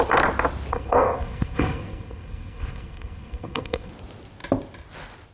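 Chess pieces knocking against one another and the wooden board as a hand moves them: a run of sharp clicks, the loudest about a second in, thinning out to a few scattered knocks and stopping about five seconds in.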